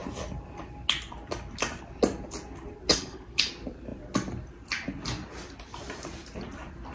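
Close-up mouth sounds of eating buff meat and rice by hand: a dozen or so wet lip smacks and clicks at an irregular pace as she chews and licks her fingers.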